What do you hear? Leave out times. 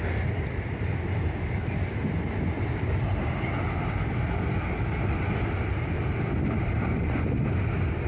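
CN intermodal freight train's container cars rolling slowly past.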